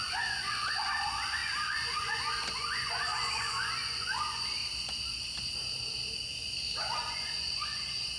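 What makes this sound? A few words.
coyote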